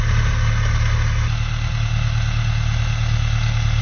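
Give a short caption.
New Holland tractor's diesel engine running at a steady speed while it works a boom sprayer, a steady low hum.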